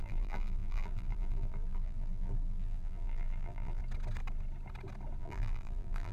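Steady low rumble aboard a small boat at sea, with a few faint clicks over it.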